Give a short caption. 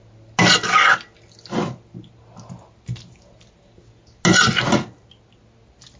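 A metal ladle scooping thick curry from a steel pot and tipping it onto a ceramic plate.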